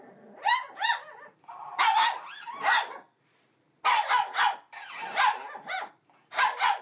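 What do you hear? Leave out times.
Shih Tzu puppy play-barking and growling at a toy.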